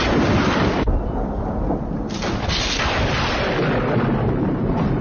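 Close lightning strikes: loud thunder cracks and rumbling, with a fresh sharp crack about two seconds in.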